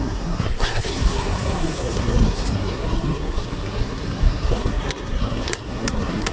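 Wind buffeting the microphone with a heavy, steady rumble, swelling about half a second in. Several sharp clicks come in the last couple of seconds.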